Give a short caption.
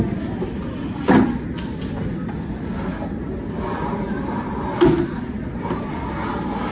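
Plastic chairs with metal legs being lifted and set upside down on tables: a series of knocks and clatters.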